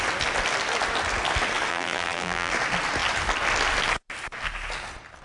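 Audience applauding steadily for about four seconds; after a brief break the applause goes on more weakly, fading, then cuts off.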